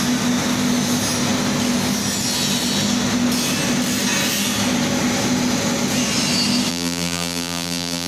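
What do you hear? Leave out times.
Compact blown film plant running: a steady machine din with a constant low hum underneath.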